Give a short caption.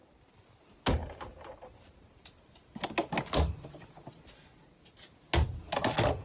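Motorhome galley cabinet and refrigerator doors being opened and shut: a series of thunks and latch clicks.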